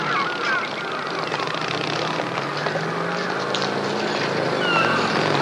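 City street traffic: car and bus engines running with a low drone that wavers in pitch. Birds squawk overhead in short sliding calls at the start and again near the end.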